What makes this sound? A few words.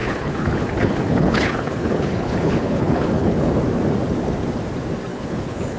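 wind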